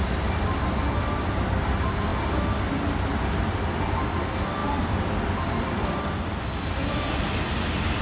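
Diesel train engines idling at a station, a steady low rumble.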